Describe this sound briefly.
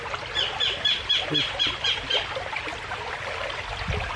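Fast muddy stream rushing steadily.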